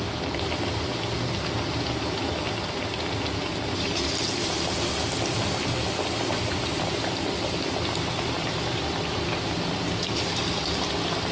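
Hot oil sizzling and bubbling steadily around gram-flour-battered potato tikkis as they deep-fry, with many small crackles. The sizzle grows a little brighter about three and a half seconds in.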